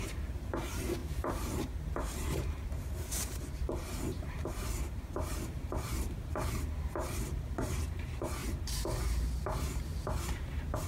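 Oil pastel stick scratching up and down on brown construction paper in quick repeated strokes, each ending in a light tap, about one and a half strokes a second.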